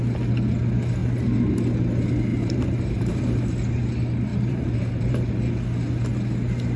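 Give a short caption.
Steady low hum and rumble of outdoor background noise, unchanging throughout.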